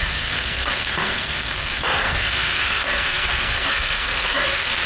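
Ground beef sizzling on the steel top of a 22-inch Blackstone griddle while metal spatulas chop and scrape it against the plate, with a scrape or clack about once a second over a steady frying hiss.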